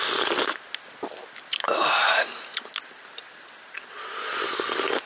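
A person sipping and slurping hot cappuccino from a cup: three breathy, noisy slurps a second or two apart.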